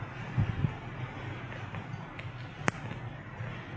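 Steady room tone of a large hall with a couple of soft low thumps about a second in and one sharp click near three seconds.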